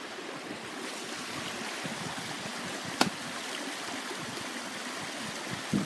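Shallow creek water running steadily over stones and logs, with a single sharp click about halfway through.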